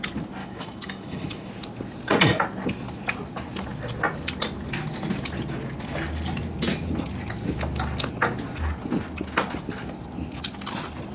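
Close-miked eating sounds: bites and chewing of crispy fried chicken drumsticks, soft cake and rice, a steady scatter of sharp clicks, smacks and crunches, with one much louder sharp crunch or knock about two and a half seconds in.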